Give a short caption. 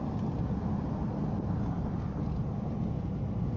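Steady road and engine rumble heard inside a moving car.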